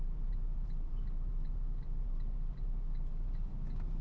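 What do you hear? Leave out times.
Semi-truck diesel engine idling, heard from inside the cab: a steady low hum with a faint, evenly spaced ticking over it.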